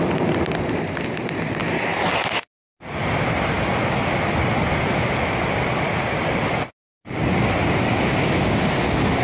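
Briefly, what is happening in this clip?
Flash-flood water rushing through a rocky wadi, with rain, a steady rushing noise.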